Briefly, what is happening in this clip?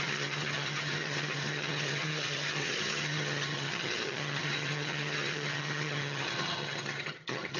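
Electric countertop blender crushing ice with strawberries, vodka and condensed milk, its motor running steadily.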